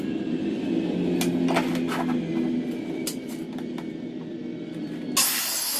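A few light clicks and knocks, then about five seconds in a hand-held corded circular saw starts up and cuts into a wooden board with a loud, hissing whine.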